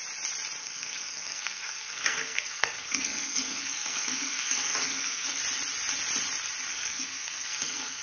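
Chopped onion and green chilli sizzling steadily in hot oil in a kadhai, with a spatula stirring and scraping against the pan a few times.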